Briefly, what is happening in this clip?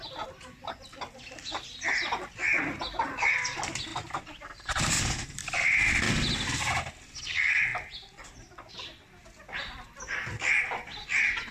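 Domestic chickens clucking on and off, many short repeated calls.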